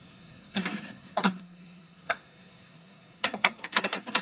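Knocks and clatter of things being handled on a wooden picnic table and at a portable pizza oven: a few single knocks, then a quick run of clicks and knocks near the end.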